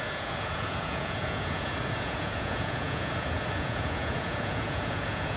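Handheld hair dryer running at a steady speed, blowing air into the base of a small clay charcoal furnace to fan the fire: a steady rush of air with a thin high whine, over an uneven low rumble.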